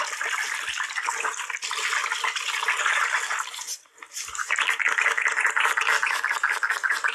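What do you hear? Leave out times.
Trigger spray bottle sprayed in very fast repeated pumps, making a rapid, almost unbroken train of hissing sprays with a few short pauses, recorded close on an earphone microphone.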